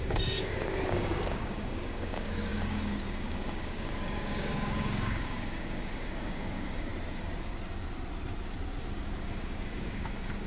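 Steady hum and rumble of a car heard from inside its cabin.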